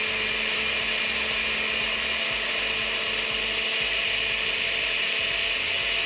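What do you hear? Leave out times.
Countertop blender motor running steadily at high speed, puréeing a liquid marinade of tomato, onion and pepper until smooth.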